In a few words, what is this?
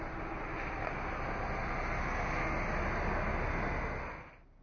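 background noise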